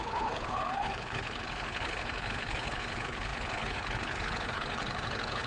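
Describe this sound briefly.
Cinema film projector running with a steady mechanical whirr.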